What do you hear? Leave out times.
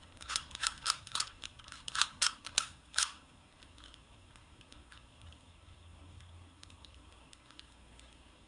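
Plastic Megaminx puzzle being turned by hand: its faces click and clack in quick runs of turns.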